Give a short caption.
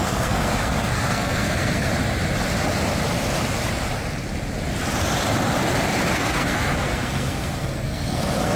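Small sea waves breaking and washing up a sandy beach.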